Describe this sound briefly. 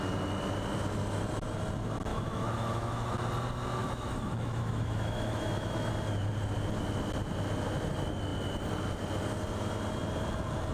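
Triumph Street Triple's inline three-cylinder engine pulling away and accelerating.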